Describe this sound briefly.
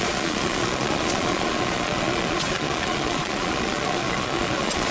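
Yakisoba noodles and vegetables frying in two pans, with a steady hum throughout and scattered sharp clicks of chopsticks and a spatula against the pans.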